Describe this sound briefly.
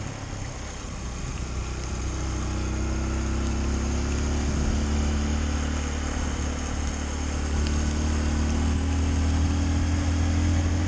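Honda CRF150L's single-cylinder four-stroke engine running while the bike is ridden, its pitch rising slowly several times as it pulls.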